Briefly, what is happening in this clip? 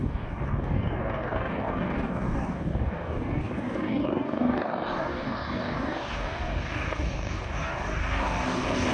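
Westland Sea Lynx helicopter flying and manoeuvring overhead: steady rotor noise and the whine of its twin turboshaft engines.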